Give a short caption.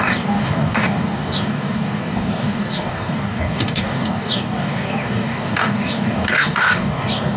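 Scattered light clicks and taps of a spoon and food being laid onto a burger bun.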